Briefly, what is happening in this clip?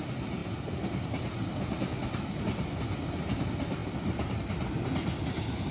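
A diesel freight locomotive hauls a train of about 20 tank wagons past at low speed, slowed by the heavy load.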